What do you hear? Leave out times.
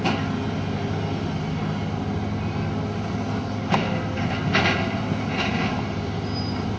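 Hydraulic excavator's diesel engine running steadily while it tears down a brick building, with scattered sharp knocks and cracks of breaking masonry.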